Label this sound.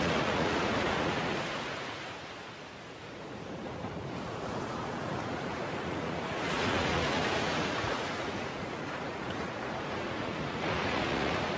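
water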